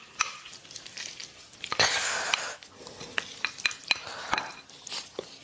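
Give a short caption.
A wooden spoon scraping and clinking against a glass bowl as rice is scooped up, with close-miked chewing and mouth sounds. The clicks come quickly and unevenly throughout.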